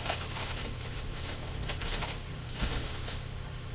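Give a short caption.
Foil-lined wrapper of a Bowman baseball card pack crinkling and tearing as it is pulled open by hand.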